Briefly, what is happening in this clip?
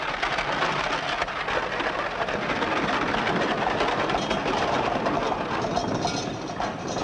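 Horse-drawn carriage rolling over cobblestones.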